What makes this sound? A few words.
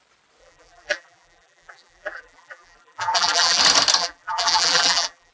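sewing machine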